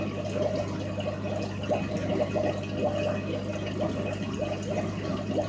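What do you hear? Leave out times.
Small aquarium sponge filter running: water bubbling and trickling over a steady low hum.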